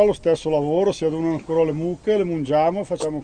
Valdidentro SO, Italia - shepherd presentation
Bormio, Province of Sondrio, Italy